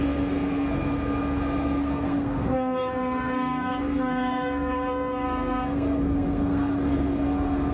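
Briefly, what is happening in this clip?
Lorry air horns blowing over the rumble of passing trucks: one horn tone held throughout.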